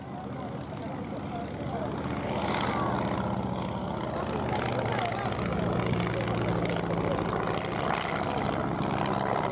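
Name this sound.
airplane engine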